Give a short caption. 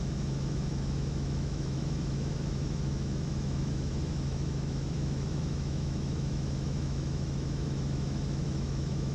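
Helicopter in steady flight: an even, loud drone of engine and rotors with a strong, constant low hum.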